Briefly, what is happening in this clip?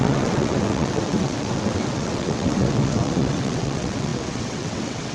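Steady hiss of heavy rain over a rushing, swollen river.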